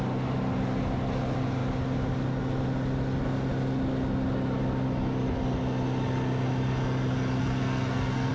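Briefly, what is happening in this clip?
Small motorboat's engine running at cruising speed, with wind and water rushing past the hull.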